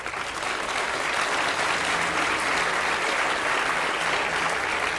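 Audience applauding: many people clapping, swelling over about the first second and then holding steady.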